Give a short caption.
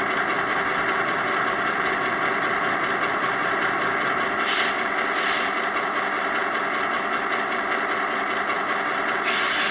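ESU LokSound decoder playing an EMD 8-645 diesel engine idling through a small 20x20x7 mm megabass speaker in a model locomotive, with two short bursts of hiss.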